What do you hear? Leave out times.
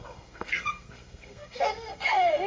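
A toddler laughing and squealing.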